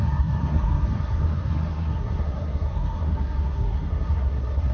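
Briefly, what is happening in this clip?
Airbus A320's twin jet engines at take-off thrust heard inside the cockpit: a steady low rumble with several high steady tones over it, through the take-off roll and lift-off.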